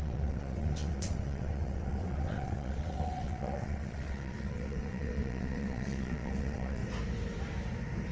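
Passenger train running along the track, heard from inside the carriage: a steady low rumble of wheels on rails, with a faint steady hum above it and a couple of light ticks about a second in.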